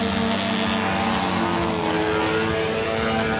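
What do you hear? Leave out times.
Two-stroke gasoline engine and propeller of a giant-scale radio-controlled Ultimate biplane, a Desert Aircraft DA-85, running steadily in flight. Its pitch sags slightly a couple of times as the throttle eases.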